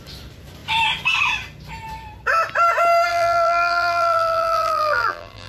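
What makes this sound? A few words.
chicken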